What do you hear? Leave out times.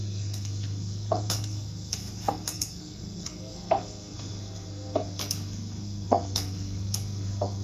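Hand tools clinking and clicking against the engine's metal case as a wrench works the 13 mm case bolts, in irregular sharp strikes over a steady low hum.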